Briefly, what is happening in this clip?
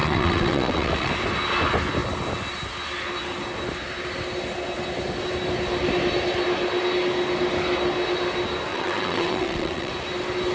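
Twin-engine wide-body jet airliner taxiing close by, its engines running at low taxi power: a steady whine over a low rumble.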